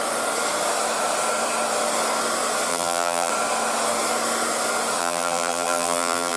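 Hand-held hair dryer running steadily, a rush of blown air with a steady whine, used to warm and soften a black plastic drip-irrigation supply pipe so it can be straightened.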